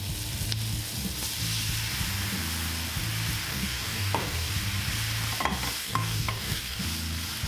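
Prawns frying in hot oil in a frying pan, sizzling hard as wine is poured in to deglaze and the pan flares up in flames; the hiss builds about half a second in and stays up. A few light knocks of the pan are heard.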